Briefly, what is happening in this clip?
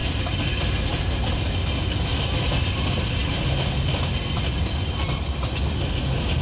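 A train rolling past close by: a steady low rumble with rapid, continuous clatter of wheels over the track, holding the same level throughout.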